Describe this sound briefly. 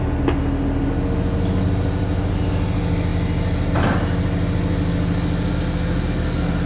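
Heavy truck's engine running steadily at idle.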